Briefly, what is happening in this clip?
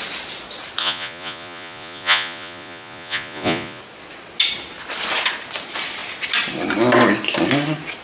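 Sharp, irregular clicks and clacks of an AR-15 rifle's metal and polymer parts being handled and fitted back together, with a few louder knocks.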